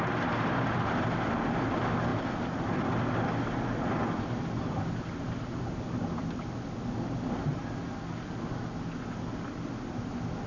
Angra do Heroísmo, Portugal - Lorenzo Hurricane
Lorenzo Hurricane beating the window where i was sleeping at a frightening night.